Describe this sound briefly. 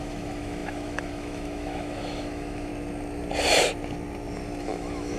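2.5-ton Ruud Achiever RP14 heat pump outdoor unit running in its defrost cycle, a steady hum with several steady tones.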